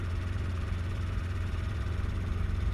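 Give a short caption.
Light helicopter in flight heard from inside the cockpit: steady drone of engine and rotor with a strong low thrum.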